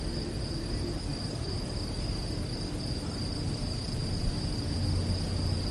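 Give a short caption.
Crickets chirring steadily in a night ambience, over a low rumble that slowly grows louder.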